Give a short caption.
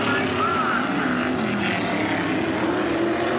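Several dirt-track modified race cars at speed, their engines revving up and down in overlapping rising and falling pitches as they lap the oval.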